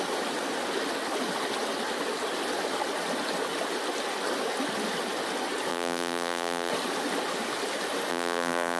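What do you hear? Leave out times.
A small forest stream flowing over rocks, a steady wash of running water.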